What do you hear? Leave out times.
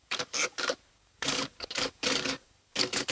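Typewriter keystrokes in quick runs of clicks, broken by short pauses, each run matching a line of credit text being typed out.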